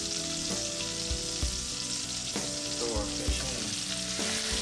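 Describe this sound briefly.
Whole Mayan cichlids frying in hot butter and olive oil in a pan.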